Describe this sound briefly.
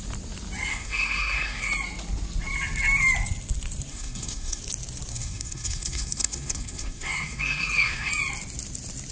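A rooster crowing in the background several times.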